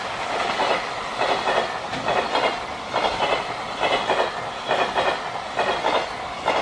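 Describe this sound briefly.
Japanese level-crossing alarm ringing in a steady, repeated ding.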